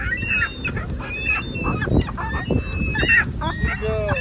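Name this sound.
gull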